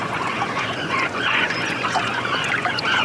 Loix, France - Salt marshes
Between the salt marshes, sound of the lapping. At the backyard : Pied Avocet, Little Egret, Black-winged Stilt and Zitting Cisticola.
20 May 2018